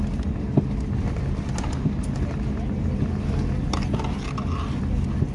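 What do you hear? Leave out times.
Steady low hum and rumble inside the cabin of an Airbus A350-900 taxiing on the ground with its Rolls-Royce Trent XWB engines at idle, with a few light clicks.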